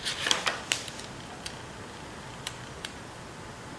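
Paper sticker sheets and stickers handled by hand: a quick flurry of crackles and small clicks in the first second, then a few light ticks.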